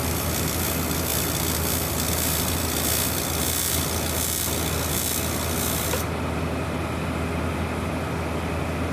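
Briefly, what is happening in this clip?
TIG welding thin aluminium.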